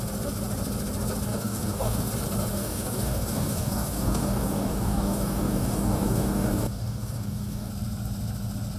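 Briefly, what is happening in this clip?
John Deere combine harvester running steadily while harvesting, its header reel working through the dry crop: a steady engine drone with a low hum.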